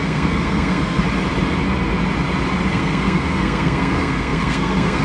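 Gas furnace's induced draft (inducer) motor running steadily with an even hum and rush of air, the pre-purge stage of a heat call before the burners light.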